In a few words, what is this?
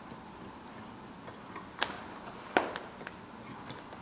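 electrical box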